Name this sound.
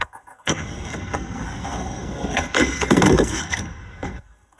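skateboard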